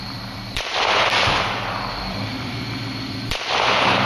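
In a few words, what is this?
pistol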